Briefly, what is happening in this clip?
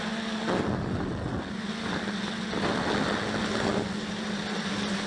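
Blade 350 QX quadcopter's brushless motors and propellers buzzing steadily, heard from the onboard camera riding on the aircraft.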